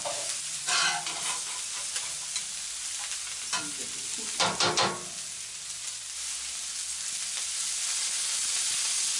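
Shredded napa cabbage and carrots sizzling on a hot griddle pan while being stir-fried, with metal tongs and spatula clattering and scraping on the plate a few times. The sizzle grows louder from about two-thirds of the way in, as a liquid is poured onto the hot vegetables.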